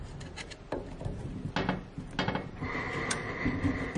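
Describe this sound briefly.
A 230 V power plug being worked off a boiler's circulating pump by hand: scattered small plastic clicks and the rubbing of the connector and wires.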